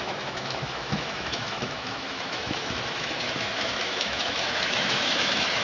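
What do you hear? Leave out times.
Model railway train, a Britannia Class steam locomotive model hauling coaches, running along the track: a steady whirring hiss of motor and wheels on rail with a few faint clicks from the rail joints.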